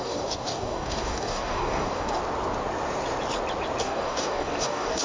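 Knife skinning a hanging hog carcass: a run of short, crisp slicing ticks in the second half, about two a second, over a steady rushing background noise.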